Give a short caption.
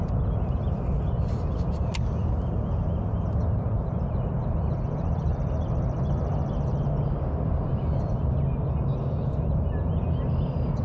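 Outdoor ambience: a steady low rumble.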